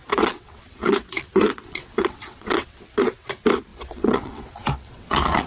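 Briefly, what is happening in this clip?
Close-miked eating of a wet, clay-like paste off a chalk block: sticky chewing and lip-smacking mouth sounds, a rapid, irregular run of wet clicks and crackles.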